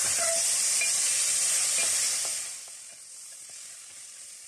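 Raw chicken pieces sizzling in hot oil in a metal pot while being stirred with a wooden spatula, with light scraping under the hiss. About two and a half seconds in, the loud sizzle drops away to a faint hiss.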